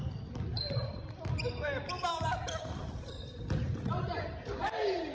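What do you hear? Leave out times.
Basketball bouncing on a hardwood gym floor during a pickup game, with players' voices and shouts echoing through the large gym.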